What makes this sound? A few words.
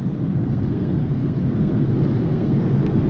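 aircraft engine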